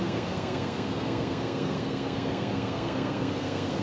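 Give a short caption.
Tracked demolition excavator running steadily, its engine and hydraulics working the arm and jaw attachment. A few crunches and knocks of rubble and metal come through.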